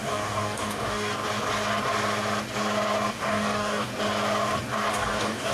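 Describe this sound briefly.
Steady machine hum with irregular sharp clicks of a computer mouse as lines are selected and deleted in a CAD drawing.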